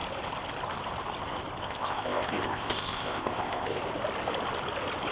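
Steady rush of a shallow river's current flowing over rocks, with a single sharp click about three seconds in.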